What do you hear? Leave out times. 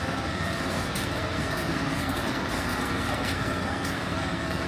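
Street traffic noise with a vehicle engine running steadily.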